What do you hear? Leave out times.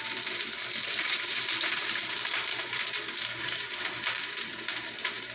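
Chopped red onion and garlic sizzling in hot cooking oil in a wok, with many small pops.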